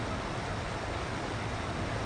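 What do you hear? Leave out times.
Steady rushing outdoor background noise.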